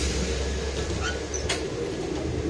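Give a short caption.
Passenger train pulling out of a station, heard from its open doorway: a low steady rumble with a high hiss.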